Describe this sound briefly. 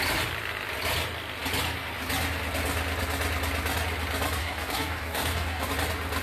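Six-cylinder diesel engine with an inline mechanical injection pump idling as it warms up after an injection pump repair.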